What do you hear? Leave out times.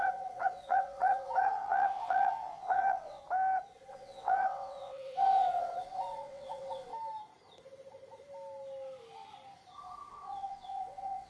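Zebra dove (perkutut) singing.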